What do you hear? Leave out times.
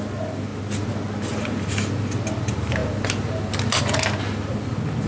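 Paper rustling and crinkling as the pages of a printed exam booklet are handled and turned.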